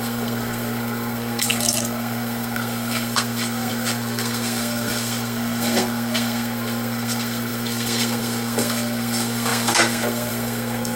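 Water dripping and splashing in a plastic tub as hands move a glass wine bottle about under the water, with small scattered clicks and one sharper splash about nine and a half seconds in. A steady low hum runs underneath.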